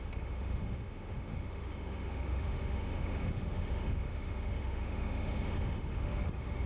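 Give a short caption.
Cruise ship's engine running steadily: a constant low rumble with an even machinery hum over it.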